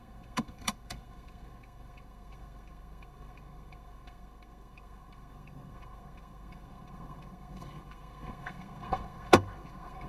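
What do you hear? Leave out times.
Inside a stopped car with the engine idling: a steady low hum, the faint regular ticking of the hazard flasher, and a dozen or so scattered sharp clicks and knocks from someone moving about in the cabin.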